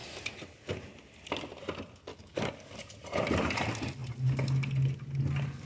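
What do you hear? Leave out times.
Dried mud caked on a car's underside crunching and crackling irregularly as a hand breaks clumps of it loose.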